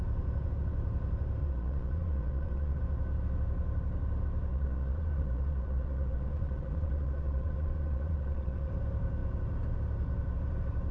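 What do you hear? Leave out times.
Semi truck driving at a steady pace: its engine and road noise run as a constant low rumble, with a few steady tones higher up.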